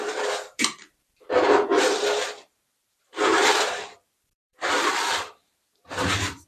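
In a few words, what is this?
paint scraper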